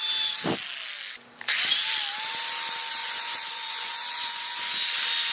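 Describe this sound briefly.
A run of sharp taps and clicks.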